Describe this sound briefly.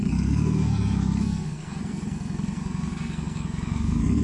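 4x4 pickup truck engine running at low speed as the truck crawls along a rough dirt track.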